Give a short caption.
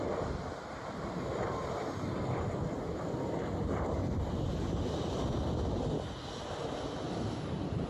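Boeing 737-400's CFM56 jet engines running at taxi power as the airliner taxis.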